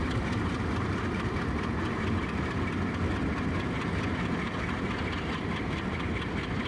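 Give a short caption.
Delaware-Lackawanna Alco diesel locomotives working under power, a steady, loud knocking engine drone with a fast, even beat.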